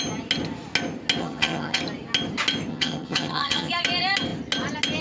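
Rapid hammer blows on steel at a truck's rear axle hub, about four a second, each strike ringing with a metallic clang.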